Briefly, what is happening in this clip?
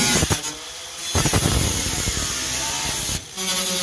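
Angle grinder cutting through the van's sheet-metal body panel: a loud, high, hissing screech, the motor's pitch sagging and coming back up as the disc bites.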